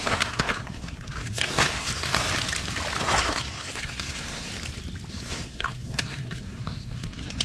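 Shallow muddy water sloshing and splashing as hands and feet work through it, pulling up water hyacinth plants, with irregular sharp wet clicks; loudest in the first half.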